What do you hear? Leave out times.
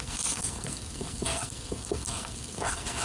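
Light, irregular taps and rustles of small objects being handled close to the microphone.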